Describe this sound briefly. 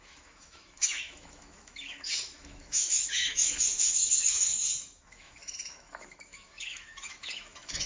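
A group of budgerigars chattering in a cage.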